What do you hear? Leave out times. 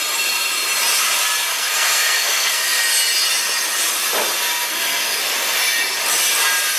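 Cars of a passing CN train rolling by.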